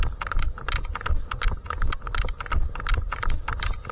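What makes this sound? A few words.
footsteps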